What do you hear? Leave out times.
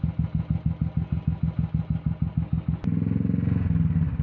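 Royal Enfield Classic 350 single-cylinder engine running.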